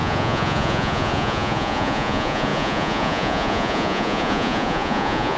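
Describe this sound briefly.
Small gasoline engine on a grain truck auger, pull-started and running steadily under load as the augers move shelled corn.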